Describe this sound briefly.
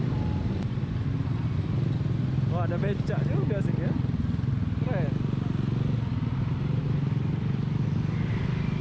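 Steady low rumble of travelling through town traffic on a road vehicle, engine and wind on the microphone, with other motorcycles passing.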